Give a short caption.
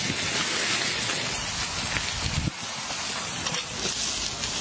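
Whole shrimp sizzling on a grill over open flames: a steady hiss with small scattered pops and crackles.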